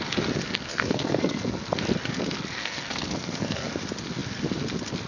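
Wind buffeting the microphone of a bicycle-mounted camera while riding, with the tyres rolling over a packed dirt path and a steady run of small ticks and rattles.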